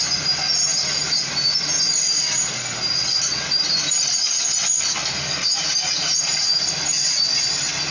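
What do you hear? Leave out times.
Crawler bulldozer at work: its diesel engine runs steadily while the steel tracks give off a continuous high-pitched squeal.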